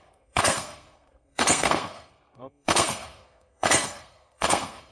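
Handgun shots fired one at a time: five shots about a second apart, each ringing out briefly after the crack.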